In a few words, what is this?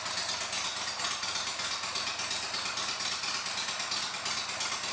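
motorcycle engine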